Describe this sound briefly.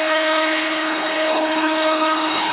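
Table-mounted router spinning at speed with a steady high whine as its bit cuts the edge of an MDF piece fed by hand.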